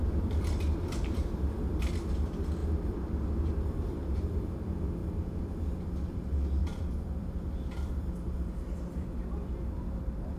Linz, Österreich - bhf. linz-urfahr
bahnhof linz-urfahr
Linz, Austria, 6 January 2015, 17:15